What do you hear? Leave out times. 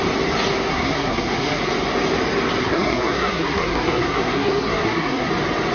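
High-output gas wok burners running with a steady roar under the range hood.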